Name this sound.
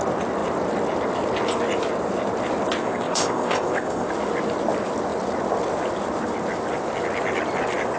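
duck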